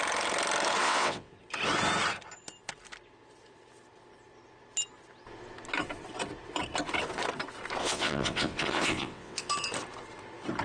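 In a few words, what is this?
impact wrench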